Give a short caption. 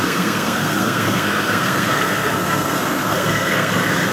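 H0-scale model trains running on the layout: small electric motors whirring and metal wheels rolling over the rails, with a faint squeal.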